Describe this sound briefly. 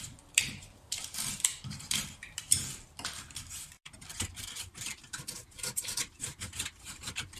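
Irregular hand scraping and cutting strokes on the bark edge of a wooden slab.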